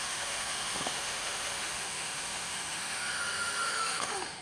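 Ryobi cordless drill running steadily as its bit bores into a headset's plastic ear cup, then stopping near the end.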